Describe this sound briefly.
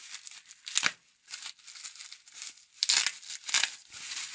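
Bubble wrap being slit with a folding knife and pulled open by hand: irregular crinkling and rustling of the plastic.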